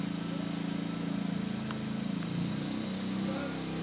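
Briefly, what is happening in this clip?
A motor vehicle's engine running steadily: a low, slightly wavering rumble with a hiss above it.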